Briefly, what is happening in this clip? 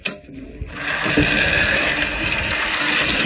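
A single sharp click.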